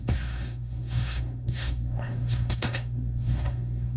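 Kitchen handling noises: rustling and scraping bursts, then a few sharp clicks about three seconds in, over a steady low hum.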